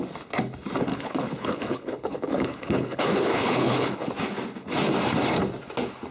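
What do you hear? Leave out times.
Cardboard LEGO Duplo box being handled and opened: scrapes and taps of the box against the table.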